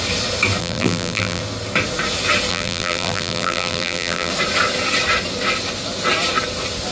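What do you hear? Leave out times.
Noodles sizzling in a wok as a metal spatula stirs and scrapes them, with frequent sharp clinks of the spatula on the wok.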